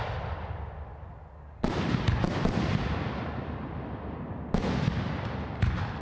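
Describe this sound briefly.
Aerial fireworks shells bursting.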